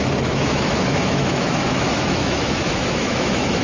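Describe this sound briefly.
Automatic rollover car wash running: a large rotating brush scrubs a car's body, with machine hum and the rush of brush and water making a steady loud noise.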